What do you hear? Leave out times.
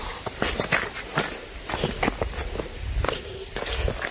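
Footsteps of a person walking down a dirt trail and its timber steps, a steady run of short scuffs and thuds.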